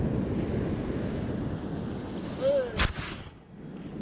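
Waves breaking on the beach and wind buffeting the microphone, with a brief voice call about two and a half seconds in and a single sharp knock just after three seconds.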